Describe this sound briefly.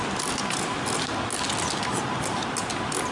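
Laminated picture cards being handled and peeled off the hook-and-loop strips of a PECS communication book.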